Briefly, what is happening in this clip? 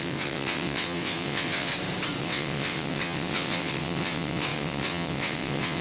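Perkins 4006 six-cylinder diesel generator engine running under load, with a fast, regular metallic knocking over its steady hum: the sign of wrong injector timing.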